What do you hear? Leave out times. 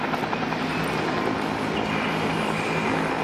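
Two Bell UH-1H Huey helicopters flying past together, their turbine engines and rotors making a steady, continuous sound.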